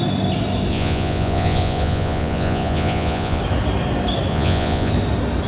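Basketball game in a gym: sneakers squeaking briefly on the hardwood a few times and a ball bouncing, over the steady din of the hall.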